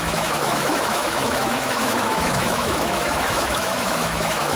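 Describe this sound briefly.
Water gushing steadily from a fountain, a constant rushing splash with no breaks.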